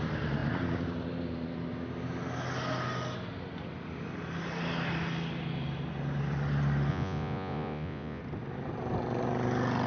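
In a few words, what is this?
motorcycle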